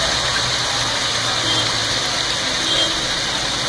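Beef and whole spices frying in an aluminium pot on a gas stove: a steady sizzling hiss with a low hum underneath.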